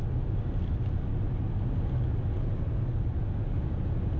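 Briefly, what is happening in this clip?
Steady low drone of a fully loaded Western Star tipper truck's diesel engine and tyres cruising at highway speed, heard from inside the cab.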